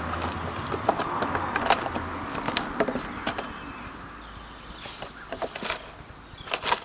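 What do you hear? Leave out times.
Clear plastic bottle crackling and crunching as a chocolate Labrador chews and paws it on dirt.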